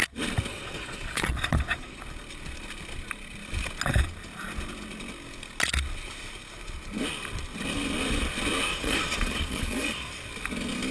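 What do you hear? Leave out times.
Enduro dirt bike engine revving up and down as the bike picks its way along a rocky trail, with sharp knocks and clatter from the bike hitting rocks several times.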